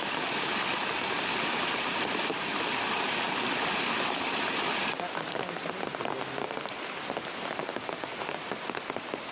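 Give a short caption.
A steady rushing hiss.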